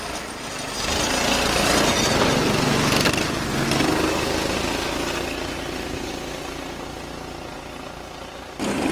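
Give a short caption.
Small single-cylinder 6.5 hp clone engine of a homemade motorized track sled running steadily under load as it pulls the sled over snow.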